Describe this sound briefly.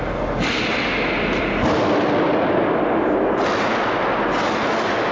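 Gunfire echoing in a large, reverberant space: about six sharp reports, each with a long trailing echo, over a continuous loud din.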